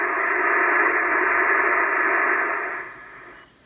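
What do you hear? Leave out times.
Loudspeaker audio from a Yaesu FT-891 HF transceiver receiving on 7.192 MHz lower sideband, thin and narrow like a telephone line.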